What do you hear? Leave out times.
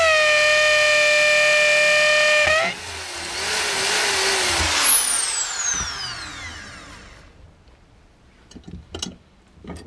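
Electric Bosch drill with a masonry bit boring through a pebble clamped in a vice.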